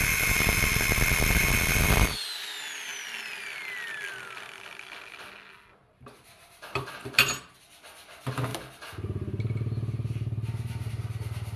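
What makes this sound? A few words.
angle grinder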